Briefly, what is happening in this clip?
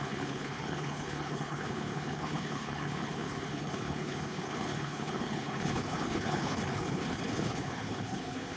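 UAZ-3151 off-roader's engine running steadily as it drives along a sandy dirt track, heard from inside the cabin with wind and road noise.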